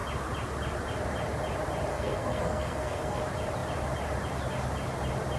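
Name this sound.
outdoor ambience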